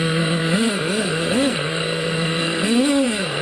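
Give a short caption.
Nitro engine of an HPI Trophy Buggy (V1 3.5), heard from a camera mounted on the car, revving up and down again and again with short steady stretches between.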